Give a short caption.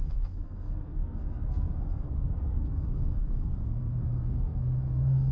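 Car being driven: a steady low rumble of engine and tyres on the road.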